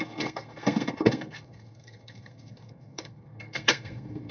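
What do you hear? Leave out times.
Chef's knife slicing a zucchini on a plastic cutting board: separate, irregular knocks of the blade meeting the board.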